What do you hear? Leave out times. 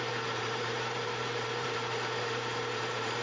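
Metal lathe running steadily with a constant whine while a parting tool, fed by hand, cuts into spinning bronze bushing stock.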